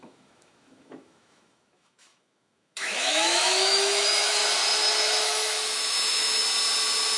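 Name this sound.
router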